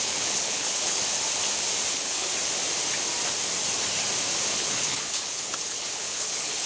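Fine jets of water hissing steadily out of leaks in a water-filled steel drum that a garden hose keeps under mains pressure, spraying onto the wet pavement. The drum has been pushed out until its seams give way.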